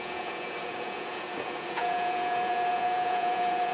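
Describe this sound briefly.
Steady hum and whir of running reef aquarium equipment.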